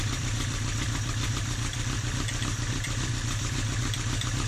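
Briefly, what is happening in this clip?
Honda CB750F air-cooled inline-four motorcycle engine fed by freshly cleaned Keihin FCR carburetors.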